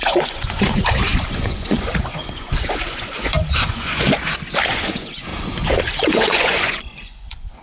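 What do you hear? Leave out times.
Hooked smallmouth bass splashing and thrashing at the surface as it is played and reeled toward the boat, with irregular splashes, knocks and handling noises.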